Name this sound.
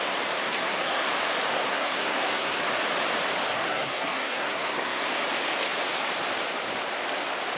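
ocean waves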